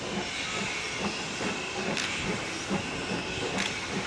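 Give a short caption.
Steam locomotive 140 C 231, a 2-8-0 Consolidation, working a train of coaches: a regular rhythm of chuffing exhaust beats with steam hiss, growing steadily louder as it approaches.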